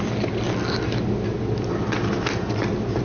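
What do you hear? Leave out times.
Small plastic clicks and rattles from a toy pump-up air horn being handled and worked, as it fails to pump.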